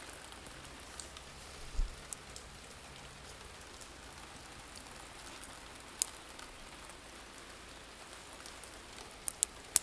Quayside, Newcastle upon Tyne, UK - Quayside
Walking Festival of Sound
13 October 2019
Snapping twigs and taxi on cobbles. Heavy rain.